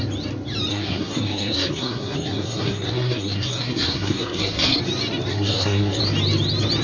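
Aviary finches chirping: a dense run of many short, high, rising calls from several birds, over a steady low hum.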